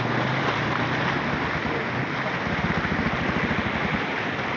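Floodwater rushing and churning through a bridge opening: a loud, steady roar of turbulent water.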